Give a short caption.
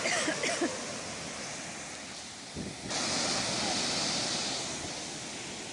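Rough ocean surf breaking and washing up the beach, a steady rushing with wind buffeting the microphone.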